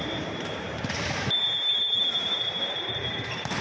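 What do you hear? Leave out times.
Volleyball being played in a large indoor hall: ball hits and court noise.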